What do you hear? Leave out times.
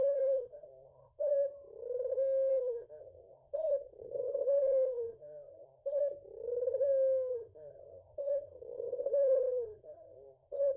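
A white female puter (domestic Barbary dove) cooing repeatedly.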